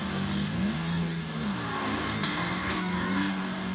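Engines of several demolition derby cars running and revving, their pitch rising and falling unevenly. Two brief sharp noises come about two and a half seconds in.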